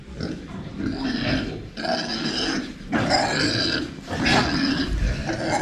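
Young show pigs calling in their pens: about five short, rough calls a second or so apart. The pigs are hungry and waiting to be fed.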